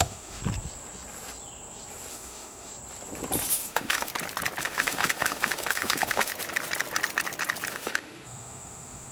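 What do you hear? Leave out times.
Crickets trilling steadily.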